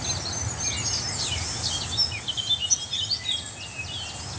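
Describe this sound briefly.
Several small songbirds chirping and twittering continuously, with a low background rumble underneath.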